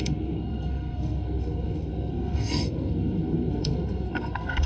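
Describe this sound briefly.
Steel gearbox gears and shafts from a Kawasaki KX85 transmission clinking as they are slid off and handled, a scattering of light sharp clicks.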